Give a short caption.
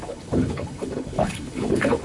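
Small open fishing boat rocking at sea: water slapping the hull and wind on the microphone, with irregular knocks and thumps.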